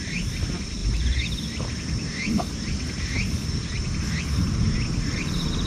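Field insects chirring in a steady high trill, with a short rising chirp repeated about twice a second, over a low rumble and a couple of faint knocks.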